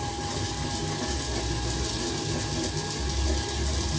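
Gas burner of a popcorn machine running under its kettle, a steady hiss with an uneven low rumble. The oil, corn and sugar are still heating, before the corn starts popping.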